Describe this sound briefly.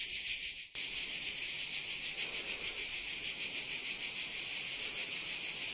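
Cicadas chorusing: a loud, shrill, continuous buzz with a fast, even pulse.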